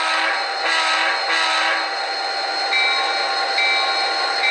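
Sound decoder in an Athearn Genesis GP39-2 model diesel locomotive playing three short horn blasts, the signal for backing up. From about three seconds in the bell rings about once a second, over the steady sound of the diesel engine.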